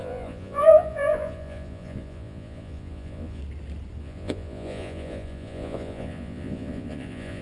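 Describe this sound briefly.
Beagles baying on a rabbit's trail.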